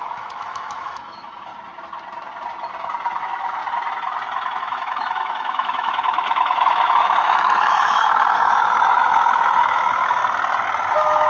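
Bachmann OO gauge Class 37 model's factory-fitted Zimo DCC sound decoder playing the diesel engine sound through its speakers as the model runs round the layout, getting louder as it comes close. A steady tone joins near the end. The speaker now sits in a sealed enclosure and no longer rattles.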